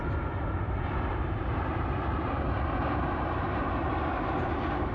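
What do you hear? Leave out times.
Aircraft passing overhead.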